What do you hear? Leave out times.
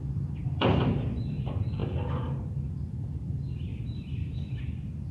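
Outdoor ambience: a steady low rumble with faint bird chirps coming and going.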